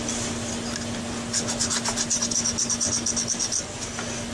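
Coarse 00-cut hand file scraping in quick short strokes, about six a second for two seconds, over the acrylic bite-plate overcoat on a metal Dukoff saxophone mouthpiece tip, roughing the acrylic into shape. A small click comes right at the start.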